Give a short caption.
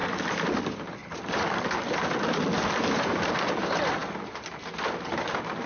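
Plastic ball-pit balls clattering against each other and the hard plastic wading pool as Golden Retriever puppies scramble through them, a dense rattling patter that sounds much like rain.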